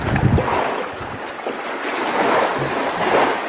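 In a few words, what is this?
wind and water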